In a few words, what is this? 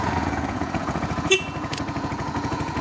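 motorcycle engine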